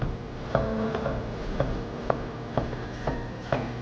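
Chef's knife slicing mango into thin strips on a wooden cutting board: faint, light taps of the blade on the board, about two a second.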